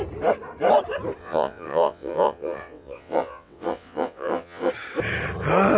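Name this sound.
dog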